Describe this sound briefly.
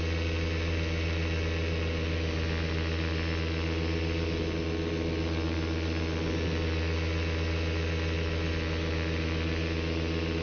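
Paramotor engine and propeller running steadily in cruising flight, a loud, even drone at one pitch, heard close up from the pilot's helmet.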